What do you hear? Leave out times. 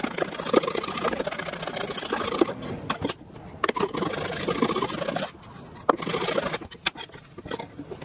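Brass-and-steel infill mitre plane cutting shavings from a thin wooden board: runs of rasping, scraping strokes with sharp clicks, broken by short pauses between passes.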